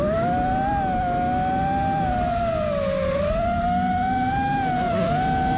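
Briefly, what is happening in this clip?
FPV racing quadcopter's motors and propellers whining, the pitch rising and falling as the throttle changes. A fainter, lower engine-like hum wavers underneath.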